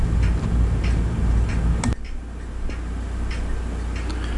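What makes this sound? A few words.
clock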